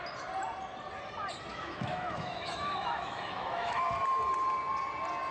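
Basketball game on a hardwood gym court: the ball bouncing, sneakers squeaking in short bursts, and voices in the gym. Near the end a high squeal is held for about two seconds.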